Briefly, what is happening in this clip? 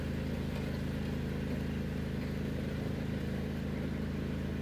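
Riding lawn tractor's engine running steadily.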